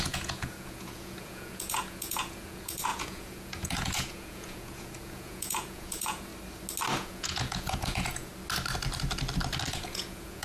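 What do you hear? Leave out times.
Computer keyboard typing, quiet, in several short runs of key clicks with brief pauses between them, as words are typed into form fields.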